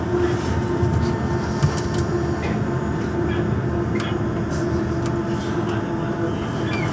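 Class 399 electric tram-train running along the track, heard from inside the driver's cab: a steady running rumble with a constant hum and scattered light clicks.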